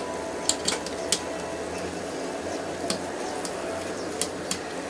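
A few light, scattered clicks and taps of small laptop parts being handled while the CPU fan is worked loose, over a faint steady hum.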